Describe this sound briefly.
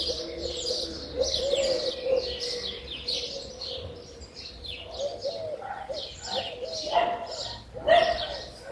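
Birds chirping in a rapid, continuous chatter, with a lower cooing call repeated throughout underneath.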